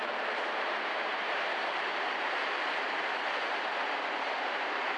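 Polish EP07 electric locomotive and its passenger coaches rolling past close by along the platform: a steady, even rolling noise of wheels and running gear.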